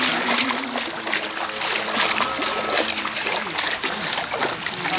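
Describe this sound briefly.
People wading through knee-deep flood water, splashing and sloshing with each step in an uneven run of splashes.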